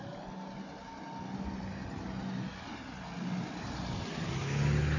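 An SUV driving past on the road close by, its engine hum and tyre noise growing louder as it approaches and peaking as it passes near the end.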